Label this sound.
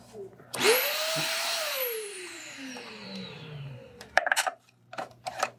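vacuum motor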